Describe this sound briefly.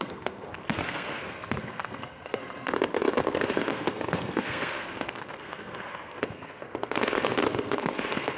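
Aerial fireworks display: a constant run of sharp bangs from bursting shells.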